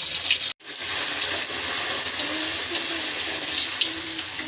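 A puri deep-frying in hot oil: a steady sizzling hiss with small crackles, cutting out for an instant just under half a second in.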